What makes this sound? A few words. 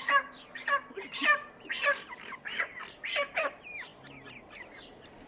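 chicken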